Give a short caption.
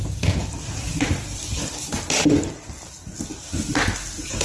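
A metal spoon patting and spreading chopped beef tripe filling onto a thin round of dough on a silicone mat.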